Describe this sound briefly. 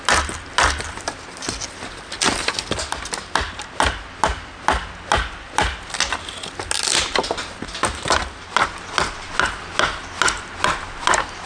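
Fixed-blade knife chopping dry branches.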